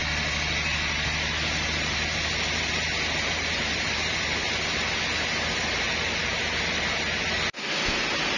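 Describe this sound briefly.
A large band sawmill running steadily as its blade saws through a big trembesi (rain tree) log: a continuous machine hum under a hissing saw noise.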